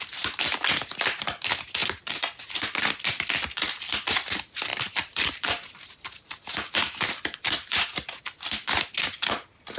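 A deck of oracle cards being shuffled by hand: a dense, irregular run of crisp card flicks and riffles, several a second, broken by short pauses.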